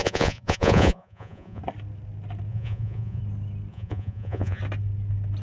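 A 1998 Jeep Grand Cherokee engine running with a steady low hum, heard from underneath the vehicle. Near the start there is about a second of loud scraping handling noise, then scattered light clicks. The owner suspects an exhaust leak at a cracked header weld.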